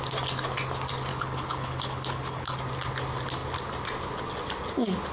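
Close-miked chewing of lobster meat with the mouth closed: soft wet clicks every half second or so, then a short falling "mm" about four and a half seconds in.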